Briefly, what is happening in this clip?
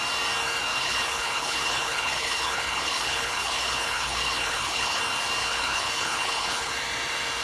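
Heat gun blowing steadily: a constant rush of hot air with a thin, steady high whine from its motor.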